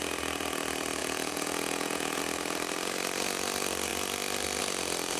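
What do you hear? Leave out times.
O.S. FS-26 Surpass four-stroke glow engine in a radio-controlled Fokker Dr.I triplane.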